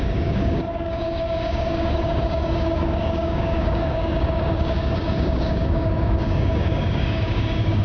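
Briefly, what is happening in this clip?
Freight trains rolling past, with steady rumbling wheel-on-rail noise.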